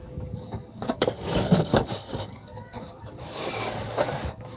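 Scraping and rubbing handling noises with a few sharp clicks, in two stretches: one starting about a second in and another near the four-second mark. They come from handling a CRT television set and its plastic cabinet.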